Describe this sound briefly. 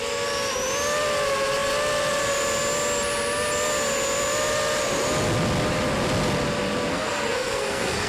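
Whine of a ZMR250 racing quadcopter's four T-Motor 1806 2300kv brushless motors spinning 5x4 props, heard from on board over wind rush. The pitch rises and falls with the throttle.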